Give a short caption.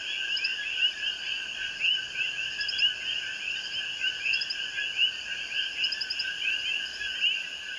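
Dense night chorus of many Puerto Rican coquí frogs calling at once: short rising chirps overlapping without a break, with a fainter, higher chirping layer above them.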